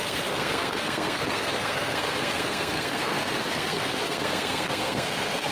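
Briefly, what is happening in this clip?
Heavy monsoon rain pouring steadily, with floodwater running across the street.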